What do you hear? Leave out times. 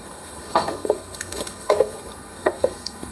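Valve cover on the front cylinder of a Honda XL600V Transalp V-twin knocking and clattering against the engine and frame as it is wiggled by hand to work it free. Several sharp, irregular knocks.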